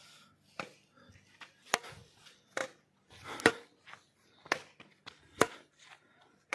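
Badminton rackets striking a shuttlecock back and forth in a rally: a sharp pock about once a second, seven or eight hits.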